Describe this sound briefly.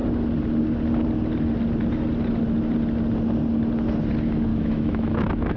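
Sea-Doo personal watercraft engine running at a steady cruising speed, with wind buffeting the microphone.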